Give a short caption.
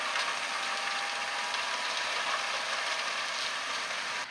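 John Deere 6250R tractor's six-cylinder diesel running under load as it pulls a Kverneland 7-furrow plough through the soil, with a steady whine and scattered clicks and rattles from the plough and linkage.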